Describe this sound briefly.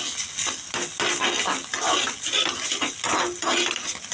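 Scrambled egg sizzling as it fries in a pan, with a metal spatula stirring and scraping against the pan in quick, repeated strokes.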